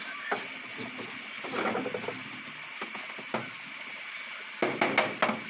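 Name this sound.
hammer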